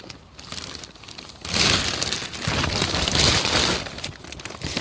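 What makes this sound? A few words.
crumpling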